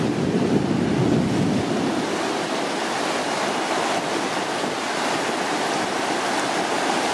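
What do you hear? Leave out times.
Ocean surf washing onto the shore in swells that rise and fall, with wind buffeting the microphone.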